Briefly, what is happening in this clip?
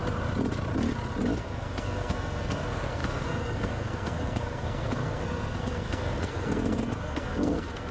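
Dirt bike engine running steadily while riding, with small changes in its note.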